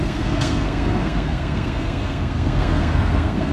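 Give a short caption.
Steady low rumble of outdoor background noise.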